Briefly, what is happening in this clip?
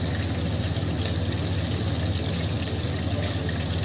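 Steady sizzling of obtuse barracuda pieces deep-frying in hot oil in a wok, over a steady low hum.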